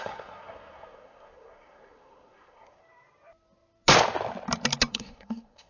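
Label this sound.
gunshot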